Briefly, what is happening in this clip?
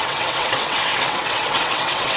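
Chicken masala sizzling and bubbling steadily in an open frying pan, with a spoon stirring through the sauce now and then.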